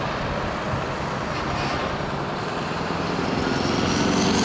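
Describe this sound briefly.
Scania R-series V8 truck accelerating out of a roundabout and past, its diesel engine getting louder and climbing in pitch.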